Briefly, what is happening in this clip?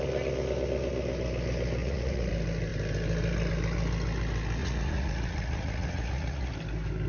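A 2018 Ford Mustang GT's 5.0-litre V8, fitted with catted headers, running at a steady idle with a deep exhaust note.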